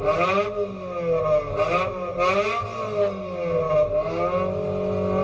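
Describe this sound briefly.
Race car engine heard from inside the stripped cabin, revved in place: its pitch rises and falls several times as the throttle is blipped.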